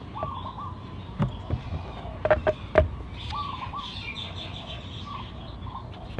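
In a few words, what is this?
bird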